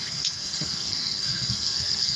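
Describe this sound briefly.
Pork chops sizzling in a pan on a wood stove, a steady hiss over a low rumble.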